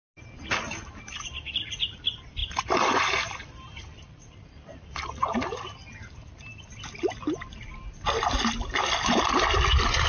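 A hooked carp thrashing and splashing at the water's surface while it is played on a rod: a short burst of splashing about two and a half seconds in, then a longer, louder stretch of splashing near the end.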